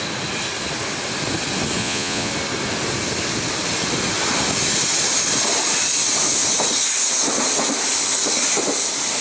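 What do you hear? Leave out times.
JR Freight M250 Super Rail Cargo, an electric multiple-unit container freight train, approaching and passing close by at speed. Its wheels clatter in a steady rhythm over the rail joints.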